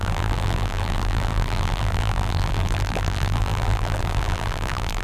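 Outdoor riverbank noise: a low, fluttering rumble of wind on the microphone over an even hiss of flowing river water. A couple of faint clicks come about two and a half and four and a half seconds in.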